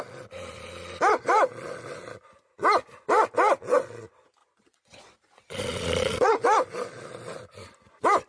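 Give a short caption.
Tibetan Mastiff barking aggressively in rapid volleys of three to five deep barks, with longer snarling growls in between. This is a guard dog's threat display at a fence.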